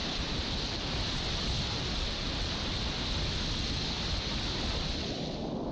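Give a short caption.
Loud, steady rushing of whitewater rapids around a kayak.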